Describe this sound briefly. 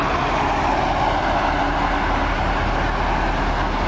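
Diesel locomotive hauling a loaded ore train drawing closer.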